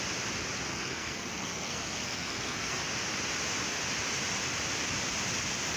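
Steady rush of a fast-flowing mountain stream tumbling over rocks.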